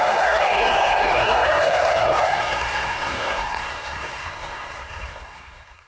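Live audience applause with voices calling out and cheering, fading out steadily to silence.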